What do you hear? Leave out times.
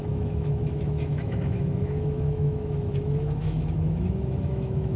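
Loader engine running steadily as the machine drives while carrying a junk car.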